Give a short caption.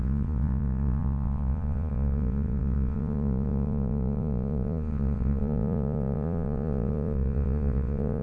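Motorcycle engine running at speed on a track, with wind rush. Its pitch falls and rises with the throttle.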